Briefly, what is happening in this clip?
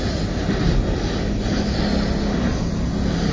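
Gas welding torch flame burning with a steady hiss.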